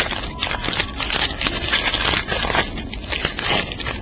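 Plastic or wax wrapper of a baseball card pack being torn open and crinkled by hand, a dense run of irregular crackles and crunches.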